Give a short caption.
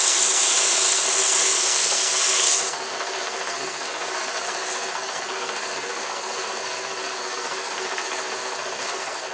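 120-grit foam-backed sandpaper sanding a wooden ball spinning on a wood lathe. The sanding comes in long loud stretches.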